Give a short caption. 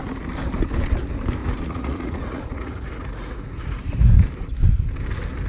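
Norco Range enduro mountain bike riding fast down a dirt trail: a steady rush of tyres on dirt and wind, with rattling and several sharp knocks from bumps.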